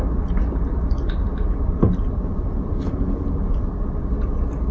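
A drinking glass set down on a table with a soft thump about two seconds in, amid faint scattered mouth clicks and small sounds of swallowing and eating.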